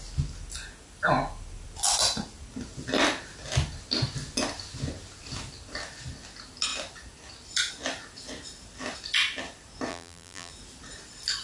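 Raw mango being bitten and chewed: a series of short, irregular crisp crunches, with quiet between them.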